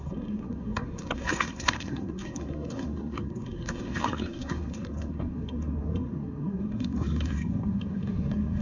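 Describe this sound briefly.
Steady low hum of a boat's electric trolling motor at slow trolling speed.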